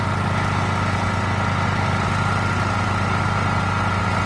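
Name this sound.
engine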